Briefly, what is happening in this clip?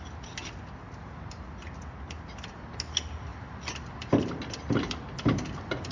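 Hand pump of a hydraulic aircraft tripod jack being worked, its steel handle clicking and clanking with each stroke.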